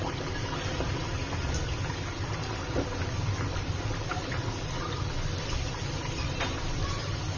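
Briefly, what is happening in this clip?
Samosas deep-frying in hot oil in a kadhai on a low flame: a steady sizzle with scattered small pops and crackles.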